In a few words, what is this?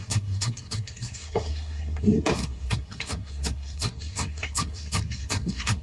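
scissors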